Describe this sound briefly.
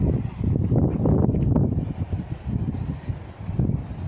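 Wind buffeting the phone's microphone: a loud, low rumbling that rises and falls in gusts.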